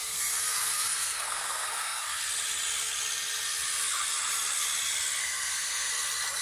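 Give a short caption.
Radio-controlled scale tractors pushing soil with their front blades. Their onboard sound units play a steady, hissy simulated diesel engine sound through small speakers, over the whine of the electric drives.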